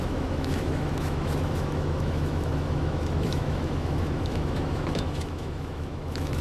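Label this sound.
engine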